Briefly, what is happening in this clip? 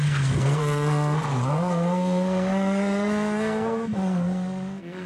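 Rally cars driven hard on a gravel stage, one after another: engines revving high and dropping away repeatedly through gear changes and lifts off the throttle.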